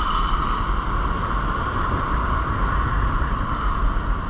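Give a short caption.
Wind buffeting the microphone, a steady low rumble, with surf washing up the beach.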